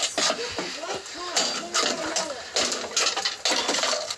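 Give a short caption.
Hammer striking a small Technics speaker's wooden cabinet again and again, with cracking and rattling debris as the box breaks apart.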